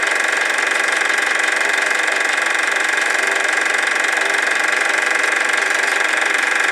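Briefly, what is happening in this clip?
Super 8 film projector running: a steady mechanical whir and hum of its motor and film drive that does not change.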